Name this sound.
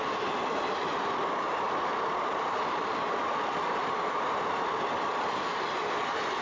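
train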